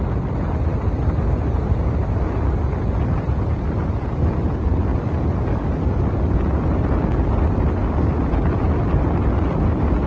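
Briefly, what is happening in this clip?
Steady wind buffeting the microphone on the open front deck of a moving ferry, over the rush of water and the boat's engines.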